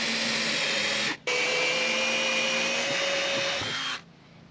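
Makita cordless drill running at speed as it bores a hole through the truck camper roof for the solar panel wiring. It runs with a steady whine, stops for a moment about one and a half seconds in, runs again, then stops about four seconds in.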